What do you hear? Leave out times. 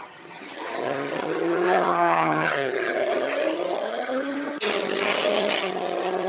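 Tuned Audi RS3's turbocharged five-cylinder engine, breathing through an RCP turbo-back exhaust, revving up and down over and over while the car spins donuts in snow.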